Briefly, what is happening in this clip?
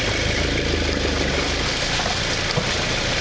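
Vauxhall Frontera 4x4 driving along a rutted mud track: the engine runs under load over a steady hiss of wind and tyres.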